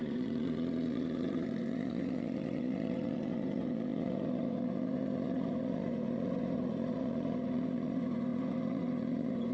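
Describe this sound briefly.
Sport motorcycle engine idling steadily.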